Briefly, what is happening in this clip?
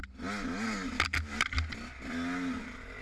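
Enduro dirt bike engine revving up and down continuously under throttle on a rough, rocky trail, with scattered sharp knocks and clatter from the bike over rocks.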